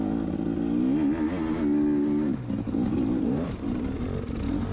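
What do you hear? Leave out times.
KTM dirt bike engine revving hard off-road, its pitch rising and falling over and over with the throttle, with knocks and rattles from the bike over rough ground.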